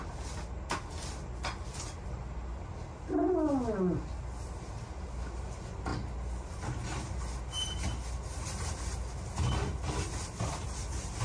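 Paint roller on an extension pole rolling latex paint onto a closet wall, a steady low sound with a few sharp clicks from the pole and roller. About three and a half seconds in there is one short whine that falls steeply in pitch.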